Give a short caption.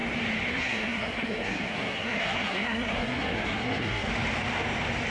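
Steady rumbling ambience of an indoor ice rink during a hockey game, with a constant low hum running under it and a hissy scraping that swells now and then, as from skates on the ice.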